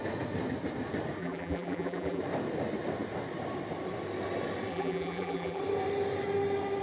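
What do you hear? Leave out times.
Eastern Railway electric multiple-unit local train running past on the rails, a continuous loud rumble of wheels and coaches.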